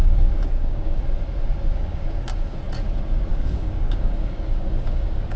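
Vehicle driving slowly on a freshly laid gravel road, heard from inside the cab: a steady low rumble of engine and tyres, with scattered light clicks and rattles.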